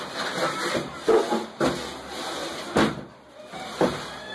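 A few sharp knocks or thumps at irregular intervals, over a steady background of workshop noise.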